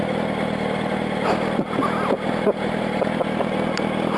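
Yamaha R1's inline-four engine idling at a standstill. A run of short clicks and knocks comes through the middle, and one sharp click comes near the end.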